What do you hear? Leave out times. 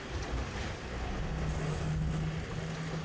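A boat's engine running under wind and choppy water, with a low hum that cuts in and out several times.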